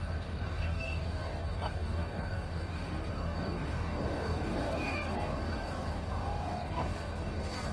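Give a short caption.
Diesel locomotives of the Central Railroad of Indiana rolling slowly past with their engines running.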